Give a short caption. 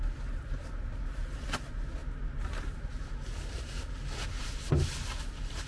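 Paper towel rubbing and wiping the aluminium tube and plastic motor housing of a bed's linear actuator, cleaning it down.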